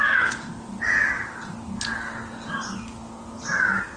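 A crow cawing faintly in the background, about five short caws spread across the few seconds.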